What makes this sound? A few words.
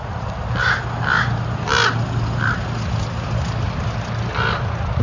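crow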